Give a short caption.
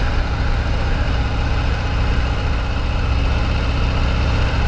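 2021 Harley-Davidson Sport Glide's 107 cubic inch Milwaukee-Eight V-twin running at a steady cruising pace, heard from the bike with a heavy low rumble of wind on the microphone.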